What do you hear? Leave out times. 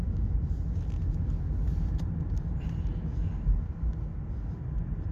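Steady low rumble with a few faint clicks over it.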